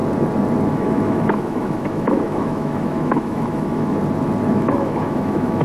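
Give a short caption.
Tennis rally.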